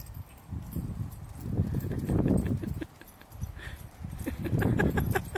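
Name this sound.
footsteps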